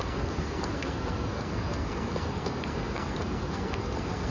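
A puppy lapping water from a small metal bowl: quick, irregular wet clicks and splashes over a steady low background hiss.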